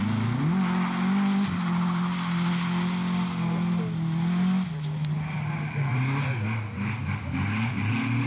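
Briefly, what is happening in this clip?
Rally car engines driven hard, one car after another, the pitch climbing and dropping again and again with gear changes and lifts off the throttle.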